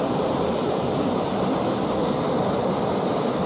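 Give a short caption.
Three firework ground fountains hissing steadily as they spray sparks, the rush slowly growing louder.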